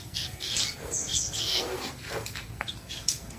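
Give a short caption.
Domestic canary singing continuously in long runs of rapid, high-pitched trilled notes.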